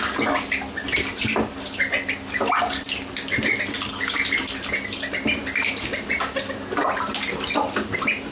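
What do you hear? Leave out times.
Call ducklings splashing and paddling in shallow bathwater.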